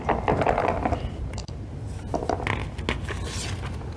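Paper rustling with scattered small clicks and taps as a draw card is pulled from a box and handled on a table.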